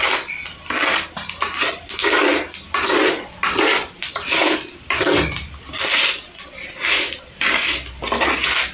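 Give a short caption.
Wooden spoon stirring rice as it fries in oil in a clay cazuela, scraping the grains against the pot.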